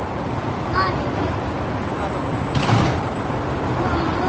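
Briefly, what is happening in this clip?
Steady background rumble in a room.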